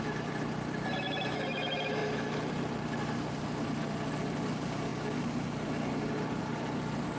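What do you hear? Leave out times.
Gas engine of a Woodland Mills HM126 bandsaw mill running steadily under load as the band blade cuts slowly through a large red oak log.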